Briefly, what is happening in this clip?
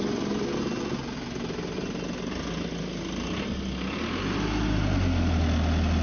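Diesel engine of an Isuzu Elf NMR 71HD dump truck carrying a heaped, heavy load, running with a rough clatter and revving up and down several times as the truck moves.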